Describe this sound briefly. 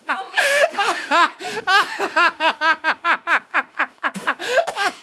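People laughing hard in rapid, choppy bursts of voice.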